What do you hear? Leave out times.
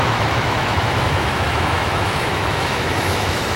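Boeing 737-800's twin CFM56 turbofans at takeoff thrust during the takeoff roll.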